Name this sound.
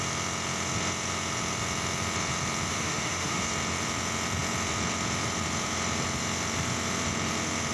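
spray gun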